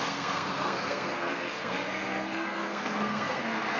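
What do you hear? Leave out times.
A pack of unlimited banger race cars running together on the track, many engines revving up and down at once in a steady, loud mix.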